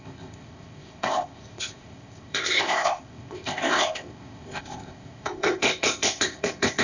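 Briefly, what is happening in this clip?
A metal spoon stirring curry in a metal pressure cooker, scraping and clinking against the sides of the pot in short, separate bouts.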